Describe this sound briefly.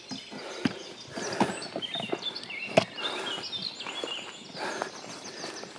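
Small birds singing in a forest, a run of short high chirps repeated again and again.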